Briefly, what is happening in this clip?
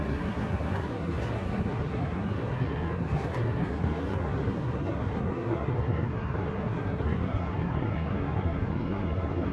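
Steady low rumble of outdoor background noise, heaviest in the bass, with no distinct events standing out.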